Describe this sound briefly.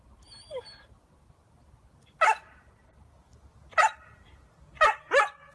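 Rough collie barking.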